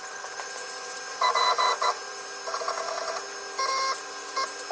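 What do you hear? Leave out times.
CNC router's Z-axis stepper motors whining in a series of separate jog moves, each burst at its own pitch, lowering the new bit toward a paper sheet on a setting block to zero the Z height. A steady faint whine runs underneath the moves.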